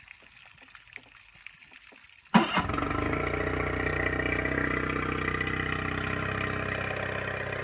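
Yamaha 9.9 high-output four-stroke outboard motor starting about two seconds in, catching at once with a sharp burst, then running steadily at idle.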